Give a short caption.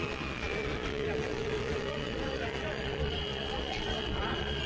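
A JCB backhoe loader's engine runs with a steady droning tone as it works close by, under the chatter of a crowd.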